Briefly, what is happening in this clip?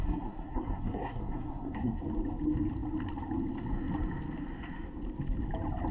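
Underwater sound heard through a diving camera's housing: a continuous low rumble and gurgle of water and scuba exhaust bubbles that swells and fades, with scattered faint clicks.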